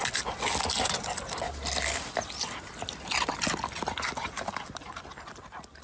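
A yellow Labrador nosing and rooting through soil and leafy plants: irregular crackles and clicks that thin out and fade near the end.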